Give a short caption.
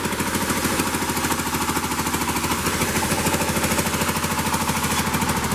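Band sawmill machinery running steadily: a continuous engine-like drone with a fast, even pulse.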